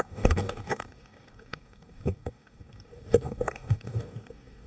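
Water splashing as a GoPro in its waterproof housing plunges under the surface, heard loudest right at the start. It is followed by muffled underwater swishes and knocks every second or so, heard through the housing.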